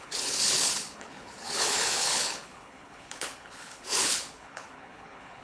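Curtains and a glass sliding balcony door being opened. There are two rattling slides about a second apart, a sharp latch-like click about three seconds in, then another short slide and a small click.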